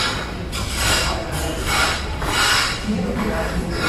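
A person breathing heavily close to the microphone, with a short hissy breath every half second to second.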